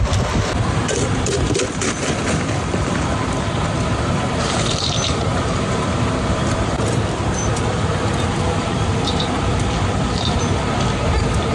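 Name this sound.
ice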